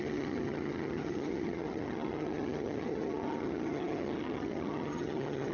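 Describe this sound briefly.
Two Pro Street drag racing motorcycle engines running hard at the starting line.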